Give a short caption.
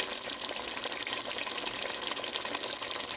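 Thick tomato sauce boiling hard in a saucepan.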